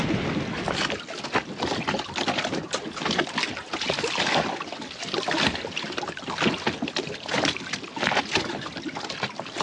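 Water splashing and slapping irregularly against the hull of a small inflatable dinghy moving through choppy water, in a quick uneven run of sharp splashes.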